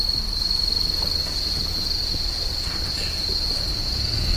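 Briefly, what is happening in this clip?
Evening insects trilling continuously in one steady high tone.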